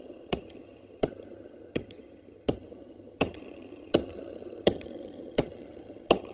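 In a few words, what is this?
footsteps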